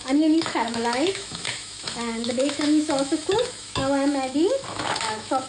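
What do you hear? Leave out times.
A metal fork stirring and scraping bacon and onion around a frying pan as it sizzles, with short clicks and repeated squeaks that rise and fall in pitch from the fork dragging across the pan.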